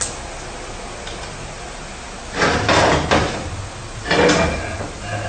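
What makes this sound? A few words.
transmission valve body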